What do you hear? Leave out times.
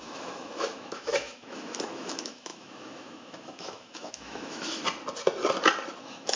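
Cardboard phone box and its plastic wrapping being handled and opened: irregular crinkling and rustling of plastic and paperboard, with sharp clicks and taps scattered through.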